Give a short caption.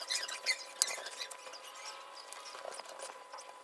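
Plastic keyboard kit parts being handled and fitted together: faint scraping and light clicks as the plate and PCB assembly is set and pressed into the plastic case.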